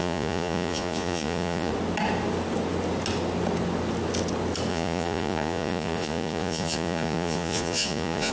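Steel wood chisel paring a rabbet in a painted wooden door edge: irregular sharp clicks and snaps as chips of wood and paint split off, a dozen or more over several seconds. A steady low hum runs underneath.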